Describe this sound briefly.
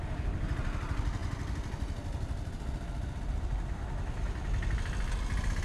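Road traffic passing: a steady rumble of cars and heavier vehicles.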